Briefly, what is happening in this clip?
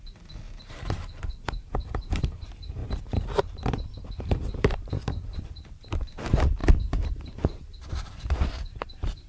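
Irregular dull thumps and knocks.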